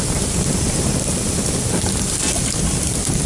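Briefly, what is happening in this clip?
Fire burning in a fireplace, with a steady low rumble and irregular crackles and pops scattered throughout.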